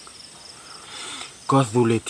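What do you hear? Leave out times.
A man talking.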